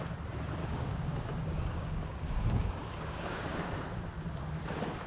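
Wind buffeting the microphone, with small waves washing onto the sand and rocks.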